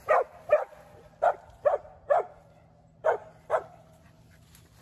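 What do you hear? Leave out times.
Squirrel dog barking at a treed squirrel: about twenty sharp barks in bursts of two to five with short pauses between, the treeing bark that tells the hunters the squirrel is there.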